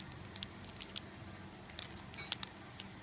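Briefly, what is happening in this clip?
Thin clear plastic bag crinkling in the fingers as it is handled: scattered faint crackles.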